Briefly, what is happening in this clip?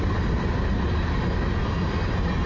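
A Union Pacific coal train passing at close range, led by GE diesel locomotives.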